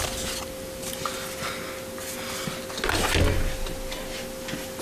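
Handling of a plastic blister-packed flashlight, with a loud thump and crackle about three seconds in as the package is set down on a table.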